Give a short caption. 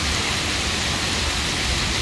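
Steady rain hissing on the surface of a flooded river, an even sound that does not let up.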